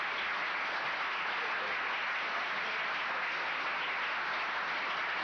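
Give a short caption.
Large seated audience applauding steadily, many hands clapping at once into an even wash of sound.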